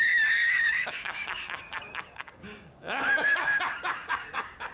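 A man laughing hard in two bouts. Each bout starts with a long, high-pitched squeal and breaks into rapid short bursts of laughter.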